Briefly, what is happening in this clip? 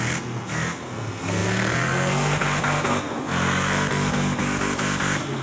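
Nissan Patrol's swapped-in LQ9 Vortec 6.0-litre V8 revving hard and dropping back again and again while spinning donuts, the engine note rising and falling several times over a steady hiss of spinning 42-inch Irok tyres.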